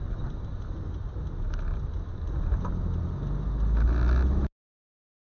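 In-car dashcam audio of a car driving on a rain-wet road: a steady deep rumble of engine and tyres, with a few light clicks and rattles. It cuts off abruptly to silence near the end.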